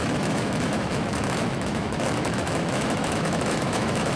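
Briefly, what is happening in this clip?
Mascletà firecrackers, both strings of hanging tracas and ground-level batteries, exploding in a dense, unbroken barrage so fast that the bangs run together into one continuous rattle.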